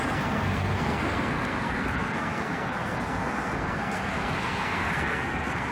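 Steady road traffic noise, swelling and easing a little as vehicles pass.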